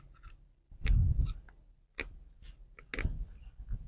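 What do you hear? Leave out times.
Screwdriver working the screw of a copper earth rod clamp to fasten the earth wire: faint scattered metal clicks and scraping.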